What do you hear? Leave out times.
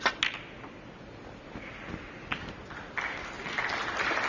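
Snooker balls clicking.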